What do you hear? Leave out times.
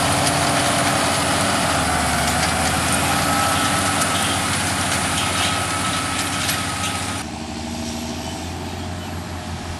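Claas Axion tractor engines with straight-pipe exhausts running steadily under load, pulling seed drills.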